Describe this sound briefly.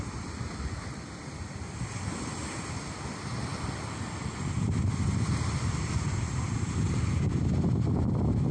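Sea surf breaking and washing over the shore, a steady rushing noise that swells and eases.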